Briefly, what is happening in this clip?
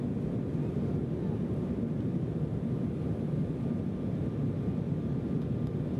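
Cabin noise inside an Embraer ERJ-170 jet during takeoff and initial climb. Its two GE CF34-8E turbofan engines at takeoff thrust give a steady deep rumble, with a faint steady whine.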